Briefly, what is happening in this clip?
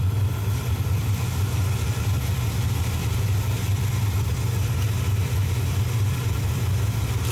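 Beckett oil burner firing steadily on an old oil boiler: its blower motor, pump and flame make a loud, steady low hum.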